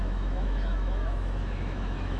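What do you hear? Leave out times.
Steady low hum of a five-car LNER Azuma train standing at the platform, under the general noise of a busy station.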